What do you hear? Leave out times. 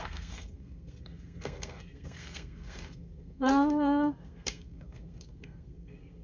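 Paper money rustling and crinkling as a stack of dollar bills is handled and laid flat on a table, with a few light taps and clicks.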